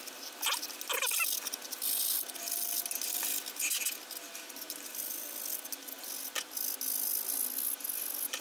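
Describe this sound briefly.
Medium-grit sanding stick rubbing in short strokes along the plastic leading edge of a 1:72 model kit's wing to take off the seam line. Small clicks and taps come from the kit and tools being handled.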